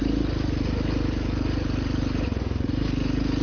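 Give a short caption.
Yamaha Raptor 700R quad's single-cylinder four-stroke engine running while riding, its note rising and falling with the throttle.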